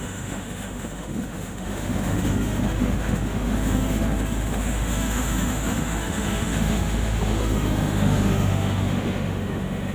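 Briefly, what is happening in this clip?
Engine-driven multi-crop thresher running steadily while soybean plants are fed into it: a constant low engine hum under the rushing noise of threshing and the grain blower.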